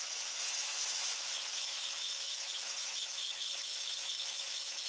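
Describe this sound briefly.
Grinding wheel on a power tool running against the tip of a steel screw held in a lathe, a steady motor whine with a harsh grinding hiss.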